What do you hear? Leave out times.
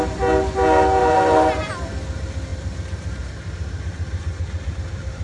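Amtrak GE P42DC diesel locomotives rumbling past as the train's air horn sounds.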